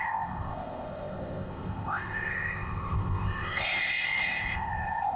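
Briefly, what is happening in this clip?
Two cats, an orange tabby and a grey one, yowling at each other in an aggressive standoff.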